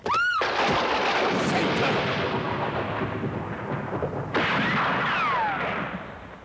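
A short cry that rises and falls, then a loud crash that rumbles on for about six seconds and dies away. A second crash comes about four and a half seconds in, with falling wails.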